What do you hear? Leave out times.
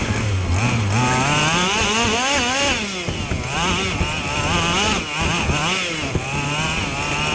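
Close-up onboard sound of an FG Marder 25 cc two-stroke petrol RC buggy engine, revving up and down over and over.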